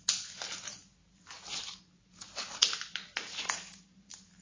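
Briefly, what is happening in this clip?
Crunchy slime being squeezed, folded and stretched by hand, giving irregular runs of sharp crackles and pops.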